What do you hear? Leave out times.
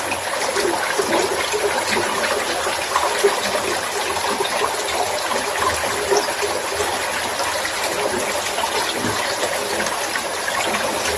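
Small rocky creek running over and between stones: a steady trickle of water dotted with many small gurgles.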